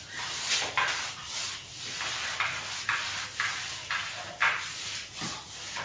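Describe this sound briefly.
Chalk being wiped off a blackboard with a cloth duster.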